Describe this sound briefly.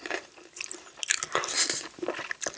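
Close-miked eating of sauced chicken wings: wet chewing and smacking in irregular clusters as meat is pulled off the bone.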